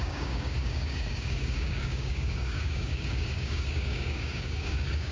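Freight train boxcars rolling slowly past, a steady low rumble of steel wheels on the rails.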